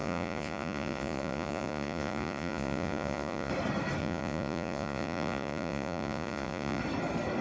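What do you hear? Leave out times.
A freight train's container wagons rolling past at close range.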